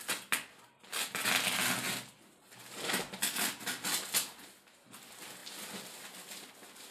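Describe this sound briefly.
Parcel packaging being cut and opened by hand: a knife working through plastic and cardboard.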